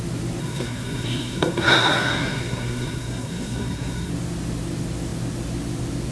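A person sitting quietly takes one short, audible breath about one and a half seconds in, just after a small click. The breath is heard over a steady low hum of room tone.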